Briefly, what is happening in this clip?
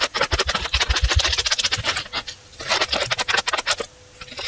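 Scissors cutting through pattern paper: faint, crisp scratchy snipping in three spells.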